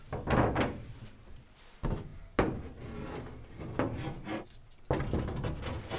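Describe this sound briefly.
Wooden ceiling hatch board being pushed up and shifted aside as someone climbs into an attic: wood scraping and rubbing, with several knocks.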